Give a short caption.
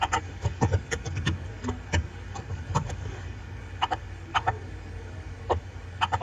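Computer mouse button clicks: about a dozen short, sharp clicks at irregular intervals, some in quick pairs, over a faint steady hum.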